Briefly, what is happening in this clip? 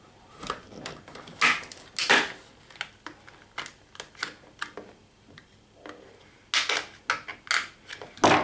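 Plastic shell of a Sony TV remote control being pried and cracked open with hand tools: irregular sharp clicks and snaps as the case clips give, some in quick clusters.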